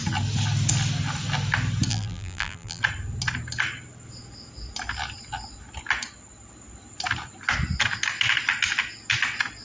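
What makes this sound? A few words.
computer keyboard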